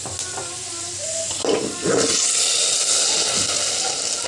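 Hot ghee tempering of cashews and black pepper tipped from a pan onto cooked pongal, sizzling sharply about two seconds in and then dying down. A metal clink comes just before it and two more near the end.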